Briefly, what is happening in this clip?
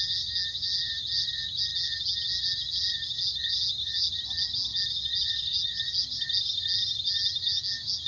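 Evening insect chorus: a dense high trill pulsing rapidly without a break.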